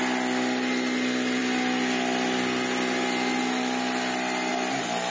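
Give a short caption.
Small portable petrol generator running steadily at constant speed together with the electric axial blower fan it powers, which inflates a homemade hovercraft.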